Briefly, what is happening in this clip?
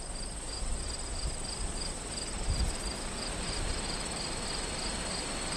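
Field insects, crickets among them, chirping and trilling without a break: one steady high trill and a fast, evenly pulsed chirp.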